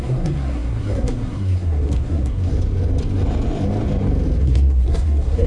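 Carbureted car engine revving under load while it strains to pull wheels frozen into ice, with a few sharp pops from the engine backfiring into the carburetor.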